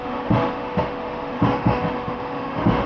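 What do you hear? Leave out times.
A steady electrical hum with about half a dozen short, scattered knocks and bumps, likely from handling things on a tabletop.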